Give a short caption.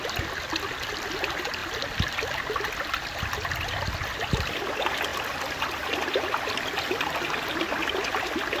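Shallow stream trickling and babbling over rocks, a steady water sound with many small splashes.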